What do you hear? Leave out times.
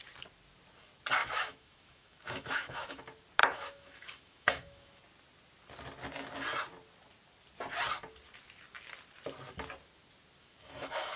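Knife cutting raw meat into chunks on a cutting board: irregular slicing strokes, with a few sharp knocks of the blade on the board.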